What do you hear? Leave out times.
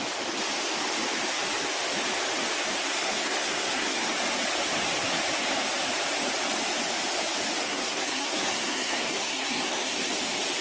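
Steady, even rush of a waterfall pouring over rock ledges into a pool.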